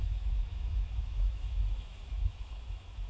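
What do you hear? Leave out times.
Whitewater rapids rushing and splashing around a river raft, heard as a steady loud wash with a heavy low rumble buffeting the camera's microphone.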